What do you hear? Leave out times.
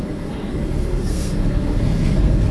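A vehicle's engine idles with a low steady hum.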